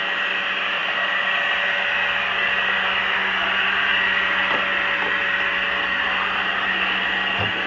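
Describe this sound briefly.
Pure Clean robot vacuum cleaner running across a hard floor.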